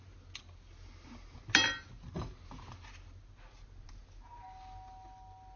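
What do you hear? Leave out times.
Tools being handled on a workbench.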